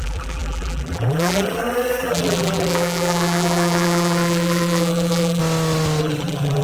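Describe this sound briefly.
Motorcycle engine idling.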